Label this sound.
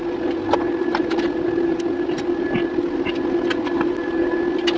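welder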